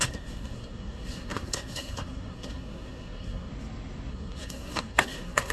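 Paper reading cards handled and shuffled by hand: a sharp snap right at the start, a few light flicks around one and a half seconds in, then a cluster of snaps and riffles near the end, with a quiet stretch between.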